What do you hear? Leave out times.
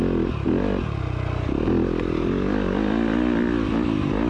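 Yamaha YZ250FX dirt bike's four-stroke single-cylinder engine at full riding effort on a trail loop, its pitch climbing and dropping over and over as the rider opens the throttle and backs off between corners.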